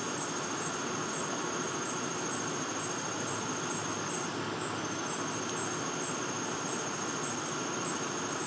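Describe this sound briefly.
Steady chorus of insects trilling.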